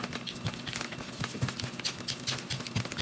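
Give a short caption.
Plastic rolling pin rolling out bread dough on a silicone baking mat, with hands pressing the dough.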